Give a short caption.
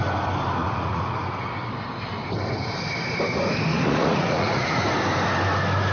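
Jet aircraft engines running on a carrier flight deck.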